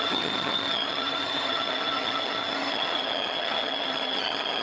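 Hydraulic pump running a jack that tensions the stressing bars pulling two precast concrete bridge segments together: a steady high whine over hiss, its pitch dipping slightly about a second in and again near the end.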